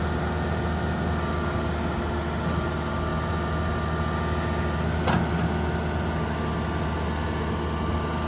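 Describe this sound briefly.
Case 580SN backhoe-loader's diesel engine running as the machine works.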